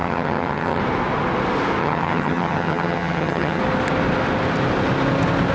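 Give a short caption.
Steady engine and tyre noise inside a BMW M3's cabin while cruising at highway speed, with the engine note drifting only slightly.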